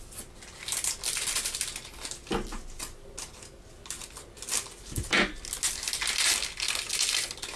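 Foil trading-card pack wrapper crinkling as it is handled and torn open, with one sharper rip a little past the middle.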